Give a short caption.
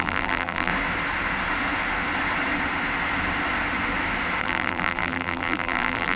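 Passenger train running at speed, heard inside its rear carriage.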